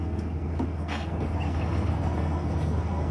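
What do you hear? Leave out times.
Steady low drone of a fishing vessel's engines and deck machinery.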